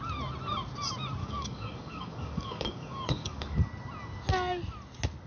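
Geese honking in a quick run of calls during the first second or so. Then a few scattered knocks, and one loud thud about four and a half seconds in as a dropped football hits the rubber playground surface.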